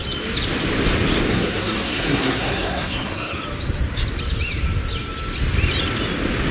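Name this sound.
birds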